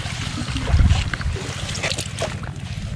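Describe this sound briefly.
Wet rustling, trickling and small clicks of hands sifting through mud and water hyacinth in a plastic tarpaulin net, picking out fish, over a steady low rumble.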